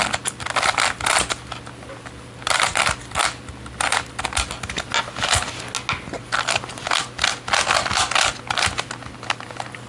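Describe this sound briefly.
A 3x3 speed cube being turned quickly by hand: runs of sharp plastic clicks and clacks as the layers snap round, broken by short pauses between move sequences.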